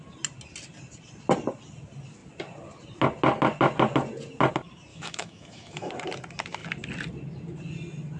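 Fibre seedling pot of potting mix knocked against a tabletop in a quick run of about eight knocks, roughly six a second, settling the soil. A few light clicks come before it, and a foil seed sachet crinkles later as it is opened.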